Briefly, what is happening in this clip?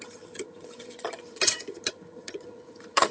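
Lengths of aluminium angle knocking and clinking against each other and against a steel bench vise as they are handled into place, a few sharp knocks.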